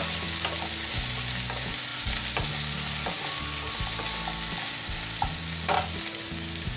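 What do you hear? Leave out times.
Sliced onions and ginger sizzling steadily in hot oil in a non-stick kadai, with the scattered clicks and scrapes of a wooden spatula stirring them.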